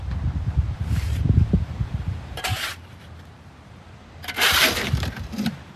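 A steel shovel scraping wet concrete out of a skid-steer's steel loader bucket, four harsh scrapes a second or two apart, the loudest about four and a half seconds in. The sound cuts off suddenly near the end.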